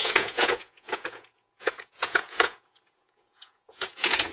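A stroller's wheels bumping down concrete front steps and rolling onto the walkway, heard as several irregular bursts of rattling and scraping.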